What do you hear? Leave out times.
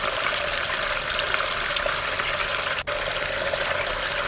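Rain falling steadily.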